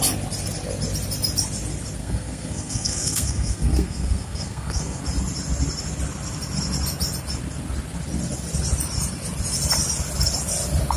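Steady high insect chirring, over a low rumble, with a couple of faint clicks near the start and about three seconds in.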